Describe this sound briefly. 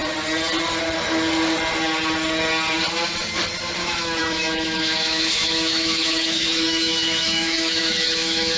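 Electric-driven cutter shearing sheet steel with a steady motor hum.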